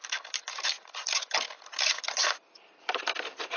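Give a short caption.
A metal ruler and a pencil handled on a wooden board.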